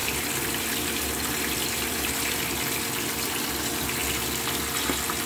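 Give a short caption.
Hot oil sizzling and bubbling steadily around several whole fish shallow-frying in a pan. A steady low hum runs underneath.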